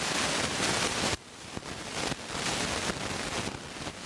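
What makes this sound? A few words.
noise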